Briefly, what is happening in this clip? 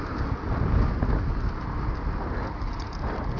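Steady riding noise from a mountain bike on a city road: wind rumbling on the handlebar camera's microphone and tyre noise, with car traffic going by.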